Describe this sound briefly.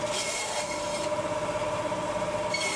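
Electric meat band saw running with a steady whine, its blade cutting through bone-in goat meat as pieces are pushed through by hand.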